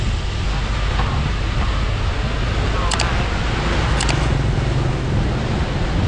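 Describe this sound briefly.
Steady wind rumble on the microphone of a camera moving along a street, mixed with road and traffic noise.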